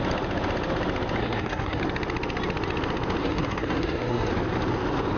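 Rice thresher running steadily, a loud dense mechanical noise, while bundles of harvested rice stalks are fed into it.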